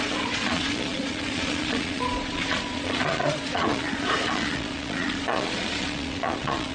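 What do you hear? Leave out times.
Poha (flattened rice) being stirred into hot oil and potatoes in a non-stick kadai: a soft sizzle, with a spoon scraping and knocking against the pan at irregular moments. A steady low hum runs underneath.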